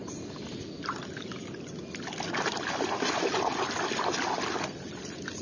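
Water sloshing and splashing as a hand swishes through a plastic tub of muddy, foamy water. It gets louder from about two seconds in and eases off near five seconds, over a steady low rumble.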